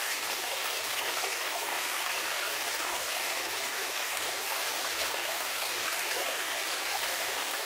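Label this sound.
hiss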